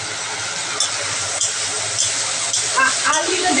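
Turmeric-coated prawns frying in hot oil in a black kadai, a steady sizzle, with a metal spatula knocking against the pan about five times as they are turned.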